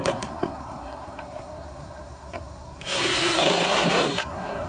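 Ryobi 18V cordless drill running for about a second and a half, about three seconds in, boring a hole through the top of a metal solar-panel mounting bracket. A few light handling clicks come before it.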